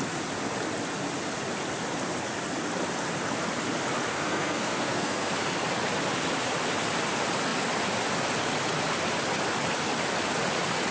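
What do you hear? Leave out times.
Rainwater runoff rushing steadily over stones and through brush in a normally dry rambla swollen by heavy rain.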